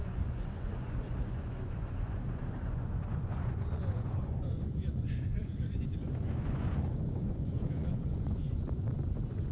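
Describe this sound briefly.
Wind buffeting the action camera's microphone in paraglider flight: a steady, loud low rumble.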